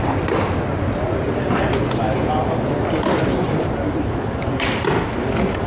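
A pitched baseball smacks into the catcher's mitt about half a second in, followed by a few more sharp smacks of ball on leather later on. Voices of spectators chatter in the background.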